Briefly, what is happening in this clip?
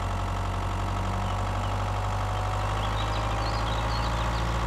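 Tractor engine running steadily.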